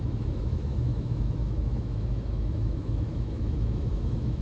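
Steady low rumble of a moving car heard from inside its cabin, engine and tyre noise on a rain-wet road.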